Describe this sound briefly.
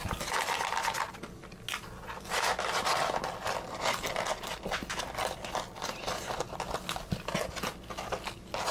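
Close-miked chewing of fried fast food, mainly French fries: wet mouth sounds and many small crunches and clicks.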